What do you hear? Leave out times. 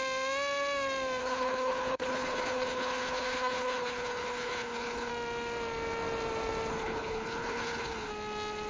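Brushless electric motor and propeller of an Easy Star RC plane whining steadily, heard from on board.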